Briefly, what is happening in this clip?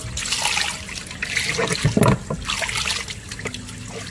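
Wet squelching and trickling of water as a whole raw grouper is gutted and rinsed by hand on a wet wooden board, in irregular splashy bursts. After a sudden break, the handling is quieter.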